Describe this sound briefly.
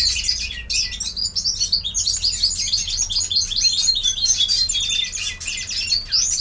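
European greenfinch twittering: a continuous stream of rapid chirps and short whistled notes, over a steady low hum.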